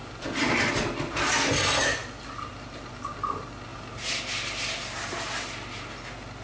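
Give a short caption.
Kitchen cleaning.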